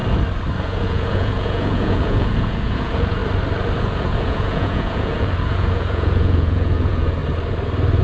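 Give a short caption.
Single-cylinder adventure motorcycle running steadily while being ridden, its low engine rumble mixed with riding noise on the mic.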